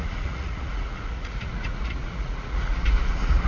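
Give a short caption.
Wind buffeting the microphone in uneven gusts, over the steady rush and splash of choppy water along a Tanzer 22 sailboat's hull under sail.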